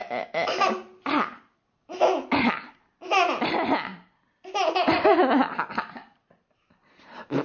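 A baby laughing in about five bursts, with short breaks between them.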